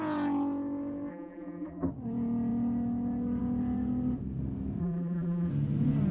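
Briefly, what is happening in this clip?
Race cars passing one after another at speed, their engines climbing and dropping in pitch through gear changes as each goes by.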